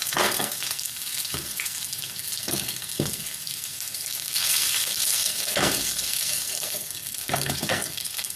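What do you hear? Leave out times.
Diced chicken and onion sizzling in hot oil in a non-stick frying pan as a wooden spatula stirs them: a steady high hiss with a few sharp knocks and scrapes of the spatula against the pan.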